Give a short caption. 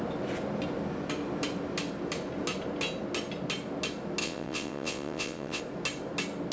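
Hand hammer forging hot rebar on a steel anvil, shaping a scroll.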